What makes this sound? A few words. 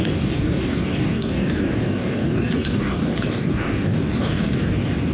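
water splash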